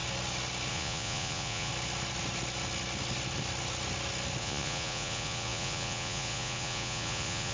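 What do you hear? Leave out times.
Fishing boat's engine running steadily at a constant speed while the boat cruises along the river.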